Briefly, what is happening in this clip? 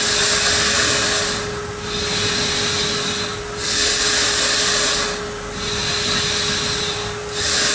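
A man breathing deeply and audibly in a slow, even rhythm during yoga abdominal breathing practice.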